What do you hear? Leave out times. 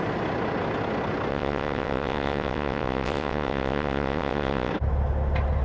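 Kenworth T800's Caterpillar C-15 diesel idling with a steady low hum.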